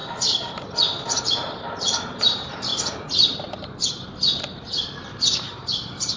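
A small bird chirping over and over, a quick run of high chirps that each sweep downward, two or three a second.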